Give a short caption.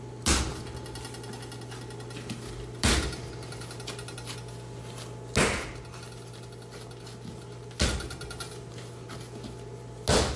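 Pizza dough slapped down onto a granite countertop and folded over by hand during slap-and-fold kneading.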